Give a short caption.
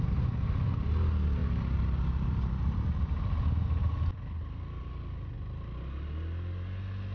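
Motorcycle engine running under load on a rough uphill dirt track.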